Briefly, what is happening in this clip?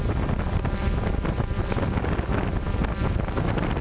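DJI quadcopter in flight: the whir of its motors and propellers, mostly buried under heavy wind buffeting on its onboard camera's microphone, steady throughout.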